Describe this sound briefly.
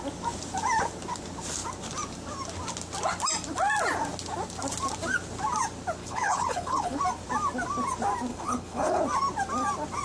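A litter of very young puppies whining and squeaking together in a continuous chorus of short, high cries, with a few louder squeals now and then. They have just woken and are crying for their mother to nurse.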